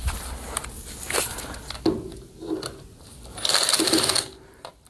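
Clicks and small rattles of a screw being undone and TV parts being handled, with a brief loud rasping burst about three and a half seconds in.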